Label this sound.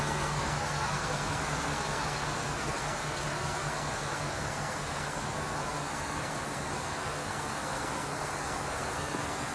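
truck engine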